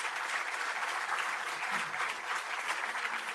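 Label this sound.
audience applause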